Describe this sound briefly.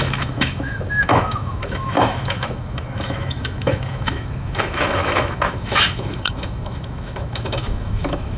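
Hand screwdrivers turning screws into a particleboard wardrobe door to fit the hinges: irregular small clicks and ticks.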